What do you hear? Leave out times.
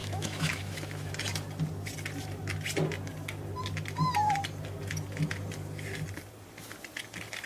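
Dogo Argentino puppies whining as they play.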